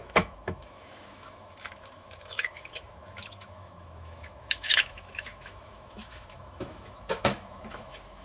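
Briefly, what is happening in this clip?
Scattered sharp knocks and clicks as eggs are tapped and cracked on the rim of a Thermomix TM5's stainless-steel mixing bowl, with shell handling in between.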